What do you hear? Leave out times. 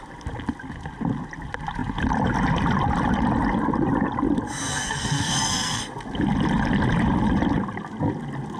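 Scuba breathing through a regulator, heard underwater. Each breath is a short hiss as the diver inhales through the demand valve.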